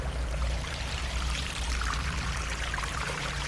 南雅奇岩, Ruifang District, New Taipei City - Stream water sound